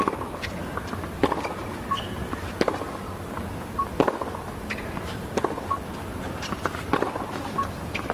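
Tennis rally on a hard court: the ball is struck hard by rackets about every second and a half, with bounces and short sneaker squeaks from the players' footwork in between.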